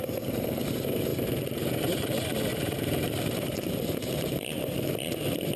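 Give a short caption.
A sport ATV's engine is running hard under the rider.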